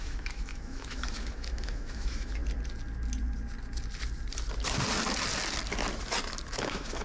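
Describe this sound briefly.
Plastic crinkling and rustling with frequent small clicks and knocks as parts are handled, over a steady low hum.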